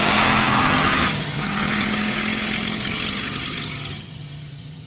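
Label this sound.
ATV engine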